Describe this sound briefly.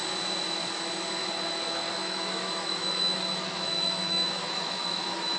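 LLDPE pipe extrusion line running: a steady machine drone from the extruders and their motors, with a constant high whine over a lower hum.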